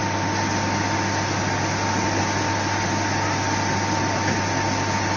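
Steady fan-like hum with a faint high whine, from a machine such as a kitchen extractor fan; a small click near the end.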